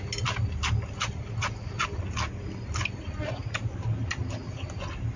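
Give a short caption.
A man eating grilled field rat with chopsticks from a bowl.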